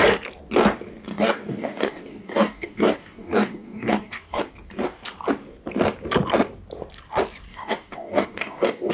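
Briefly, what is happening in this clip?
Close-miked biting and chewing of raw green pepper: a dense run of crisp crunches.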